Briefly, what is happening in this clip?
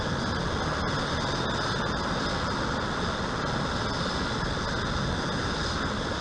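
Airbus H135 (EC135) air ambulance helicopter running on the ground, its turbines giving a steady high whine over a broad, even rush of engine and rotor noise.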